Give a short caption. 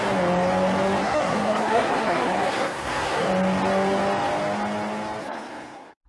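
Rally car engine revving hard through the gears, its pitch climbing and dropping again and again with each shift and lift.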